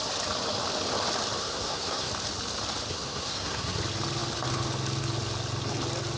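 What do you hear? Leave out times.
Weevil grubs (đuông) frying in hot oil in a wok.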